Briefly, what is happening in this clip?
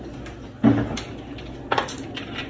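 Light clicks and knocks of kitchen items being handled at the counter.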